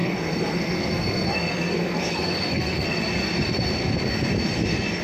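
Steel wheels of a moving passenger train squealing against the rails: a steady high-pitched squeal over the low rumble and irregular knocks of the running gear.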